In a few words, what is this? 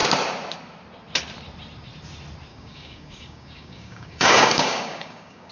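gunshot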